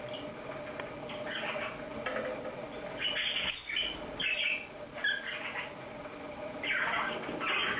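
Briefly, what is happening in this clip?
Cockatiel giving short chirps and squawky calls at irregular intervals.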